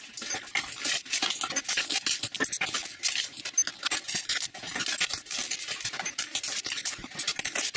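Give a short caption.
Trading-card mini boxes being opened by hand: dense crinkling of the plastic wrap around the card stacks and rustling of the cardboard box flaps, with many small clicks.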